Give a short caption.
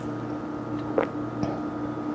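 Small clicks and wet mouth sounds of someone tasting egg-white whipped cream off a spoon.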